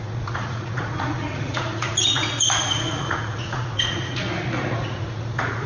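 Table tennis ball clicking back and forth off the bats and table during a rally, a series of sharp hits, some with a short high ping; the loudest come about two seconds in. A steady low hum runs underneath.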